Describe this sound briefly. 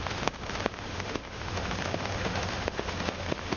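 Steady rain falling, with many sharp individual drops pattering on open umbrellas.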